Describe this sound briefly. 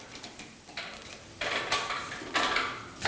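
A drum depalletiser trolley being wheeled across a concrete floor with a drum hanging in its grip.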